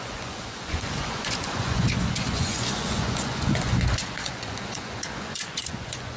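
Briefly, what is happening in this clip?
Scattered sharp clicks and light rattles of a fishing rod being handled and a steel tape measure being drawn out along it, over low, uneven rumbling noise.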